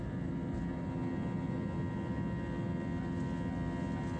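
Jet airliner's engines at full takeoff thrust, heard from inside the passenger cabin: a steady, loud low rumble with several steady tones over it, through the takeoff roll and liftoff.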